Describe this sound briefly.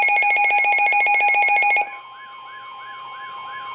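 Midland NOAA weather radio sounding a warning alert.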